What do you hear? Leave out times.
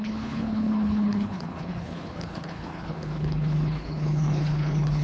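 London bus engine and road noise heard from inside the passenger cabin as the bus travels.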